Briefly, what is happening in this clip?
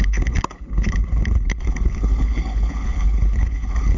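Loud, continuous rumble of wind buffeting the microphone of a camera riding on a mountain bike descending a dirt trail at speed, with many rattling knocks from bumps in the trail.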